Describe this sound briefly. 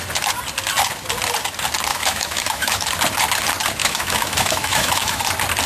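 Hooves of a four-horse team clip-clopping steadily as the horses pull a coach, first on cobblestones and later on a paved road.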